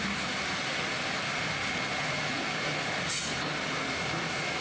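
Victorian steam beam engine's pump rods and valve gear running, a steady low mechanical rumble with a faint steady high whine. A single sharp clank comes about three seconds in.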